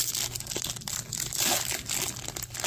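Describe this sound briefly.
Foil booster-pack wrapper of a Pokémon card pack crinkling and tearing as it is ripped open by hand.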